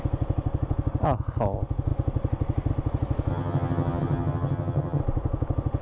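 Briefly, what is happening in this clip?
Motorcycle engine idling steadily, a fast even pulse with no revving.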